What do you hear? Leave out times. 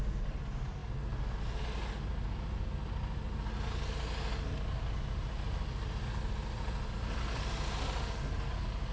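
A truck's diesel engine running.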